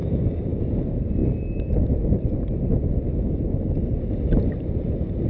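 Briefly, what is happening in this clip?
Strong wind buffeting the camera microphone as a dense low rumble, with choppy lake water lapping and gurgling against a float tube.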